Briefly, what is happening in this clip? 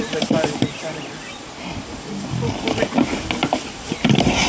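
Two African buffalo bulls fighting. Irregular sharp knocks come as their horns and heavy horn bosses clash.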